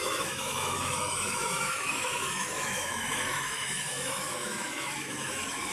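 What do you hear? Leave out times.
Tractor diesel engine running steadily under load while its rear rotavator churns through water and mud, puddling a flooded paddy field.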